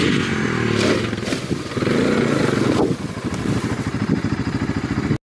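ATV engine running as the quad drives over dry corn stubble, with stalks clattering and scraping under the tyres. It passes close by, and the sound cuts off suddenly about five seconds in.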